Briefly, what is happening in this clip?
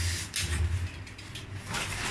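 Corrugated cardboard being cut and pulled apart into strips by hand.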